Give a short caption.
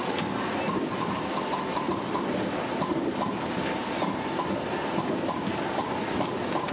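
Rotary die-cutting machine for corrugated board running.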